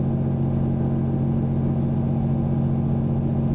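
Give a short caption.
Mercedes-Benz Conecto city bus heard from inside the cabin, its OM936 six-cylinder diesel running with a steady hum that holds one pitch throughout, neither revving up nor dropping.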